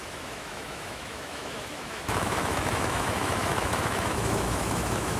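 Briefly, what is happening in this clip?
Steady noise of heavy rain and running floodwater.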